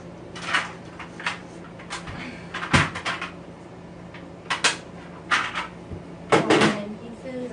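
Toy puzzle pieces being picked up, handled and set down: a series of sharp clacks and knocks, about eight over several seconds, the loudest cluster near the end.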